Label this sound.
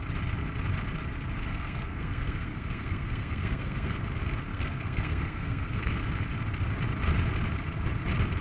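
motorcycle engine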